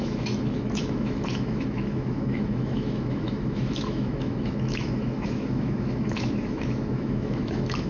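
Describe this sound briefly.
A person chewing and biting a mouthful of rice and stewed chicken, with many short wet mouth clicks and smacks scattered through, over a steady low hum.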